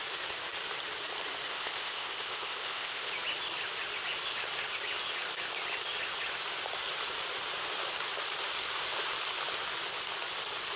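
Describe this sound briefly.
Tropical rainforest ambience.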